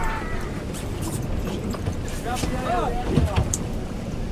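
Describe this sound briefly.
Steady wind rumble on the microphone of a small boat at sea.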